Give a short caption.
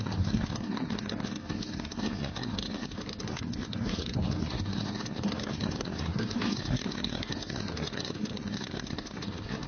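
A low steady hum.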